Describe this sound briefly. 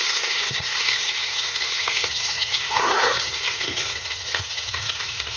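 Chopped garlic and ginger sizzling in hot oil in an iron kadai, a steady crackling fry.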